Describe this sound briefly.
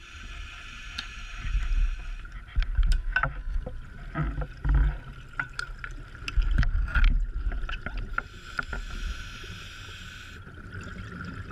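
Scuba diver breathing through a regulator underwater.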